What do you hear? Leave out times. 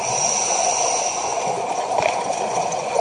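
Scuba regulator breathing heard underwater through a camera housing: a hiss on each inhale.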